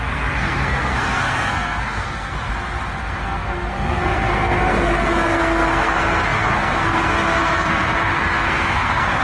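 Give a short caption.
Combine harvester running while cutting and threshing wheat.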